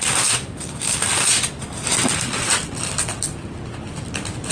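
Thin Bible pages being turned and rustled by hand: several quick papery swishes in the first three seconds, then two lighter ones near the end.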